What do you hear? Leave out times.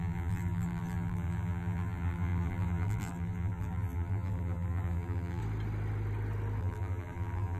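Diesel engine of heavy earthmoving machinery running steadily, a low drone with scattered light clicks.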